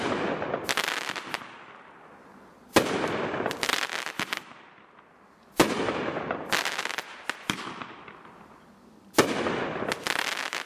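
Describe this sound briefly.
A Mad Ox Fireworks Velociraptor aerial firework going off shot after shot.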